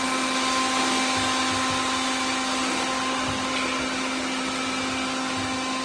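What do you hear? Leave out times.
Several robot vacuums running at once: a steady whir of motors and brushes, with several steady hums of different pitches layered together and a few light knocks.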